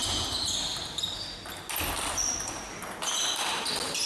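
Table tennis rally: a quick run of sharp ball hits off bats and table, about two to three a second, each with a short high ringing ping.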